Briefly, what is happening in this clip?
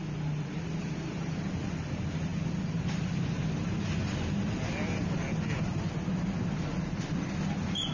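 Street traffic.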